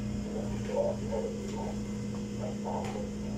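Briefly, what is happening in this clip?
Steady low electrical hum, with faint muffled sounds now and then.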